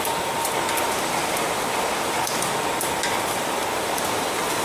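Light clicks and taps of a rubber heater hose and its fittings being handled and pushed into place in an engine bay, about seven of them scattered through the first three and a half seconds, over a steady hiss of background noise.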